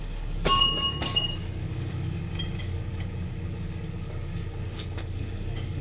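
Steel gearbox parts clinking together as a synchronizer ring is fitted on a transmission main shaft. There is one sharp clink about half a second in that rings briefly, then a lighter clink half a second later, over a low steady hum.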